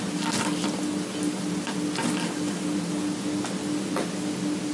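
Metal spoon clicking lightly against a glass bowl as a lump of butter is worked into condensed milk and Nesquik powder: a few faint, scattered clicks, the sharpest about half a second in, over a steady low hum.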